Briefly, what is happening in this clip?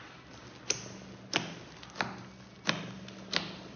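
Slime mixed with soft clay being kneaded and pressed by hand, giving sharp sticky pops.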